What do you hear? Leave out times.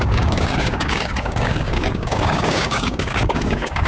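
Brown masking paper crinkling and rustling close by as it is pressed and smoothed into the car's body, with irregular scraping and crackling handling noises.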